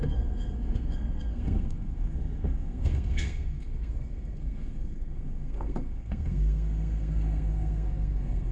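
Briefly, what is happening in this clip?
Car engine and tyre rumble heard from inside the cabin while driving slowly.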